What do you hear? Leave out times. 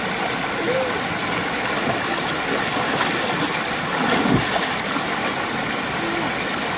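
Shallow rocky stream rushing and burbling over stones in a steady wash of water.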